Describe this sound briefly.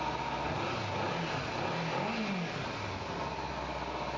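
Kawasaki Ninja 300's parallel-twin engine idling steadily.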